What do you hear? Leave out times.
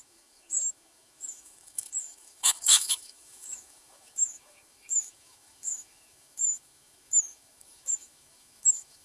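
Sooty-headed bulbul nestlings begging.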